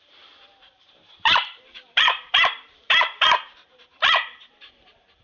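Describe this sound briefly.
English Cocker Spaniel barking excitedly at a balloon.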